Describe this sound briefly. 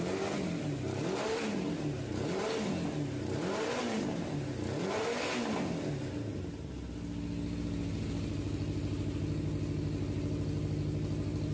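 Four-cylinder motorcycle engine, swapped in for the Honda Megapro's standard single, running on its sound check.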